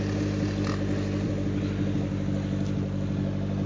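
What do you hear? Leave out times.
Off-road 4x4 engine running at steady revs; after a break, engine revs rising and falling unevenly, with some rattling.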